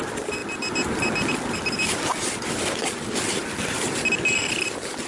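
Metal-detecting pinpointer giving short, repeated high beeps as it homes in on a buried target, sped up, over a steady rumble of wind and a few sharp knocks of digging.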